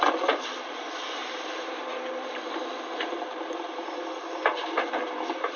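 JCB backhoe loader at work: its diesel engine runs steadily, sounding thin with no deep rumble, while the rear bucket scrapes through loose soil. A few sharp knocks come just after the start and again about five seconds in.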